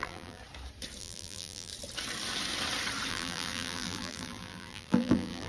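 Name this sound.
pouring water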